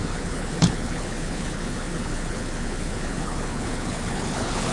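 Steady rushing noise of muddy floodwater pouring across the road, heard from inside a car, with one sharp click about a second in.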